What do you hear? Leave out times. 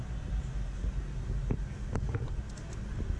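Low, steady rumble of wind buffeting the camera microphone.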